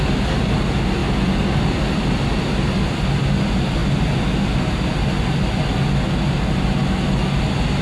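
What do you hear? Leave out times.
Shin Nihonkai Ferry's new car ferry Lavender under way, giving a steady low drone from its engines and machinery, heard from the deck.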